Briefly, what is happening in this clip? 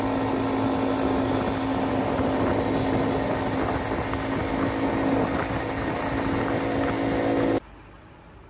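Engine of a small handlebar-steered vehicle running steadily at speed over beach sand, heard from the seat with a steady hum.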